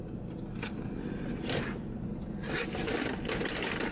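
Handling of takeout food: paper crinkling and a fork scraping and clicking in the food container. The clicks and rustles come in irregular clusters that grow busier in the second half, over a steady low hum.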